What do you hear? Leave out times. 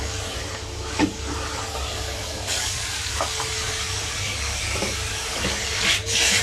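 Numatic Henry HVR200 620 W vacuum cleaner running steadily, a constant motor noise with a steady tone, while vacuuming. Occasional knocks and clicks from the wand and floor tool being moved about.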